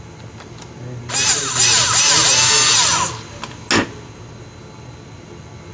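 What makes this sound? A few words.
cordless drill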